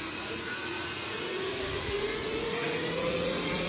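Small brushless outrunner motor spinning a plastic propeller at a throttle test, its whine rising steadily in pitch and growing louder as the throttle is pushed up toward full.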